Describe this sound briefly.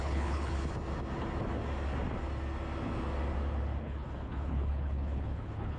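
Cat 730 articulated dump truck's diesel engine idling steadily, a constant low drone heard close up from the machine.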